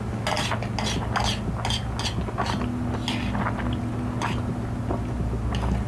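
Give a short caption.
Chopsticks clicking and scraping against a metal pan while stirring and lifting saucy instant noodles.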